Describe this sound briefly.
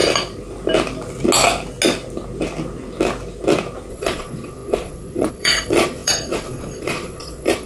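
Close-up chewing and crunching of chana chatpate, a crunchy mix of soaked chickpeas, dry Wai Wai noodles and nimki, with a metal spoon scraping and clinking against a glass bowl as it is stirred.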